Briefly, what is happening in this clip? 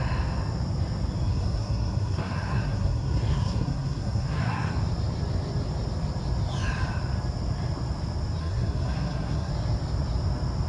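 Steady high-pitched insect chirring.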